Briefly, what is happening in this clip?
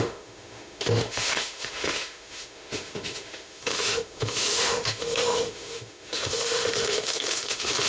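Packaging being handled: foam packing sheets and plastic wrap rustling and crinkling irregularly.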